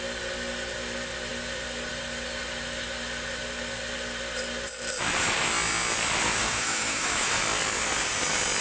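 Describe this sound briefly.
Large motor-driven grinding wheel shaping a steel tari blade.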